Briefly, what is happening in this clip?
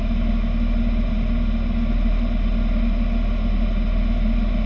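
Robin DR400 light aircraft's piston engine and propeller droning steadily in flight, heard inside the cockpit.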